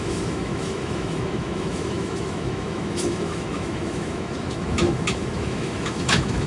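Steady running noise inside a New York City Subway 7 train car, with a few sharp clicks and knocks in the second half.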